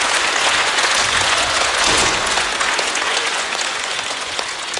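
Audience applauding, gradually fading.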